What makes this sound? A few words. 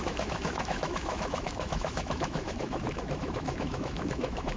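mechanical clatter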